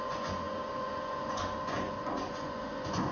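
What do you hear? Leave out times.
Steady electrical hum from welding equipment, two constant tones over a hiss, broken by a series of short sharp clicks and knocks from work on the steel plates.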